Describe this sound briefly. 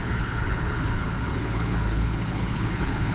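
Massey Ferguson tractor towing an Abbey slurry tanker along a gravel farm lane.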